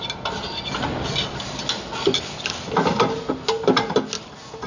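Flat screwdriver working the parking-brake shoe adjuster star wheel through the access hole in a rear brake rotor, making a run of metallic clicks and scrapes, loosening the drum-in-hat parking-brake shoes. In the second half some of the clinks ring on briefly.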